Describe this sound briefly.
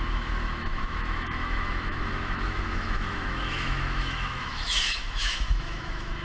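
Go-kart running at speed around a kart track, its pitch rising and falling as it brakes and accelerates through the corners.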